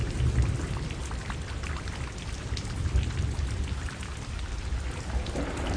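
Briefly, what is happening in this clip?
Steady rain with thunder.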